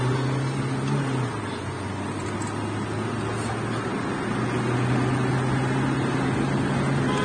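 Car engine and road noise heard from inside the moving vehicle's cabin, a steady low hum. The engine note drops about one and a half seconds in and rises again about halfway through.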